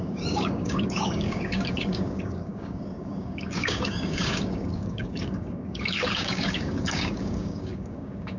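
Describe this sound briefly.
Acid poured in a thin stream from a plastic jug into a plastic tub of water, trickling and splashing in several spells as the jug is tipped.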